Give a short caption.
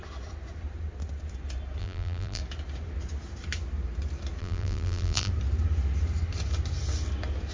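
A new smartphone being slid out of its thin plastic protective sleeve and handled: scattered crinkles, scrapes and small clicks.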